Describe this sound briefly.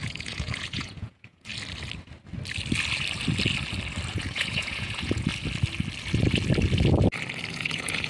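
Water poured from a plastic bucket into a muddy basin of soil, trickling and splashing.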